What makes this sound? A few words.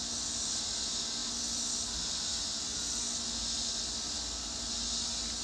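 insects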